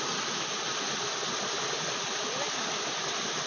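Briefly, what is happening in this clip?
Shallow stream running over rocks.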